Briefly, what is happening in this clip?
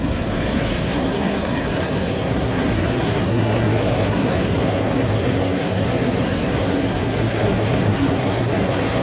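Florida East Coast Railway freight train passing at speed.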